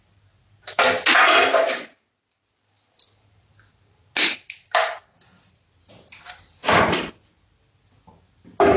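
Side cutters snipping through heat-shrink tubing: a few sharp snaps with a little tool-handling clatter. The loudest come about half a second in and just before the end.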